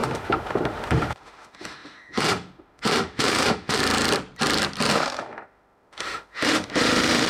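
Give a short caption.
Cordless power driver running in several short bursts, driving screws through a camper door's frame, after a run of clicks and knocks as the door is handled into place.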